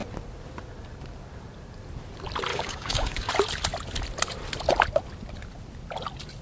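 A freshly caught brook trout flopping on wet ice at the edge of an ice-fishing hole: a run of wet slaps and splashes, busiest from about two and a half to five seconds in, after a couple of sharp knocks at the start.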